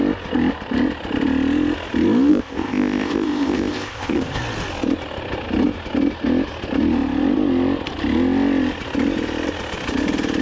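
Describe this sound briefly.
300 cc two-stroke enduro motorcycle being ridden off-road.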